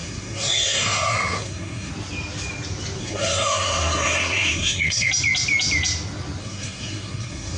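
Orange tabby kitten meowing: three long meows, each falling in pitch, about half a second in, around three and a half seconds in, and again near the end. Around the middle, a quick run of about six short high chirps is the loudest sound.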